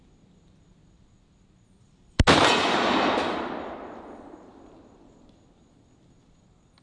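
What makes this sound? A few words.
shotgun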